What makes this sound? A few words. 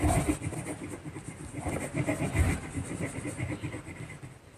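pencil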